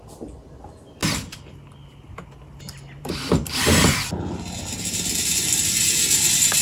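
Cordless drill running in short, irregular bursts at the edge of the ambulance's metal box body, with knocks and clatter from the metalwork.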